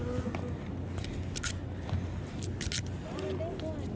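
Crab pot line being hauled in hand over hand over a wooden pier rail, with a few short rope swishes over a steady low background rumble, and faint voices.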